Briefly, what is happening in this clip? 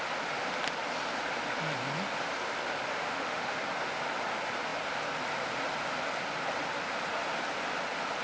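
River current rushing steadily over shallow riffles.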